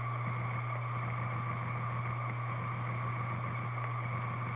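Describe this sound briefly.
Hitachi Deskstar 7K1000.C 160 GB hard drive running at its 7,200 rpm spindle speed: a steady low hum with a higher whine on top.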